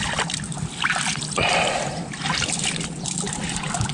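Shallow muddy water trickling and dripping as fish are groped for by hand, with a few small splashes, one brief louder splash about one and a half seconds in.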